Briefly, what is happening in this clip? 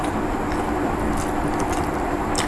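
Close-up chewing and mouth sounds of a person eating soft rice with fried egg and mashed potato by hand, with soft squishes and scattered sharp clicks as fingers mix food on the plate. A steady low hum runs underneath.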